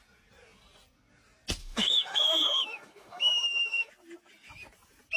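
A sharp snap or smack about one and a half seconds in. Right after it come two shrill, steady whistle blasts of about half a second each, and a short third blast near the end.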